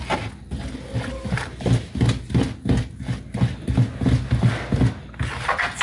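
Bread dough being stirred and mixed in a bowl: a quick, irregular run of knocks and scrapes, roughly three a second.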